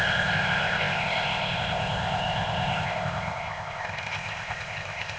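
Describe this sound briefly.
Engine-like hum of a miniature tractor and toy excavator running.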